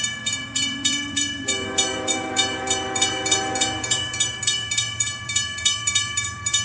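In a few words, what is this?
crossing bell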